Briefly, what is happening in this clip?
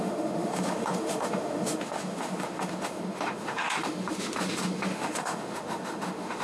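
Scattered light clicks, taps and scratchy scrapes of hand work and tool handling at a workbench, irregular and spread throughout, over a low steady room hum.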